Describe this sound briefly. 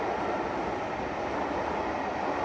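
Peppercorn A1 steam locomotive 60163 Tornado approaching and passing at speed.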